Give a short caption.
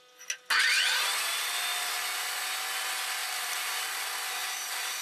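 Band saw winding down after being switched off.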